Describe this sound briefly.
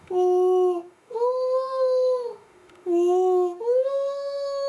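Wind howling through an apartment.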